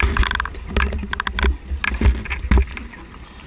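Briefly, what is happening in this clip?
A scuba diver breathing through a regulator underwater: slow cycles of hissing inhalations and lower, bubbling exhalations. Bursts of sharp rattling clicks come from the loose camera housing.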